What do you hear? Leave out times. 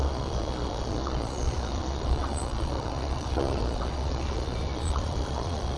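Woodland ambience.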